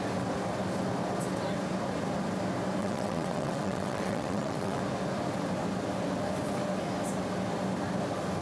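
Steady rolling noise of a moving Metra Electric commuter train, heard from inside a passenger car at speed, with a steady low hum under it.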